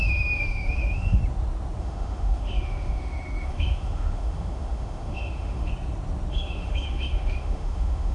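A bird calling overhead: a long, slightly falling whistled note, a second one a couple of seconds later, then shorter notes and a quick run of them near the end, over a steady low rumble.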